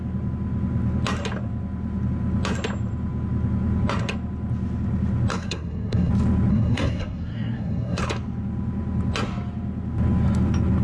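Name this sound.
hammer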